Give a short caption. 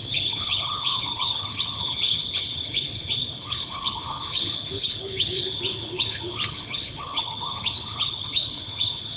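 Outdoor insect chorus: a steady high drone with rapid chirping throughout.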